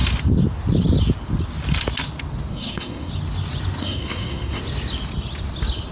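Footsteps on a concrete driveway in the first second or so, then a few sharp knocks about two and three seconds in, with faint chirping of small birds in the background.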